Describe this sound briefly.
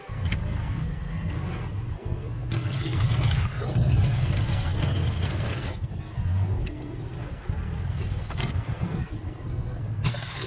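Engine of an earth-moving machine working as it pushes dirt, its sound swelling and easing several times as the load changes.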